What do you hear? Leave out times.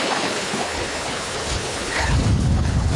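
Sea waves breaking and washing in, a steady surf rush.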